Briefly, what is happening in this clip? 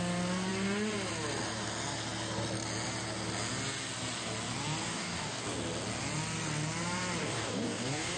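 Small gasoline chainsaw cutting through a felled palm trunk, its engine pitch wavering as it works under load.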